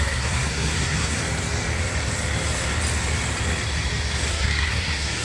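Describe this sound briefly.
Echo SRM230 two-stroke string trimmer running steadily, trimming grass.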